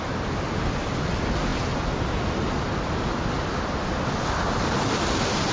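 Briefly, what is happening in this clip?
Strong wind roaring across the microphone over heavy Lake Michigan surf, a steady dense noise with a few brief louder surges.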